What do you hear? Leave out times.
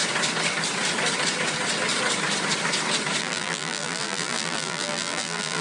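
48-carrier horizontal wire braiding machine running, braiding steel wire over a spiral hose: a steady mechanical clatter with a fast, even ticking rhythm.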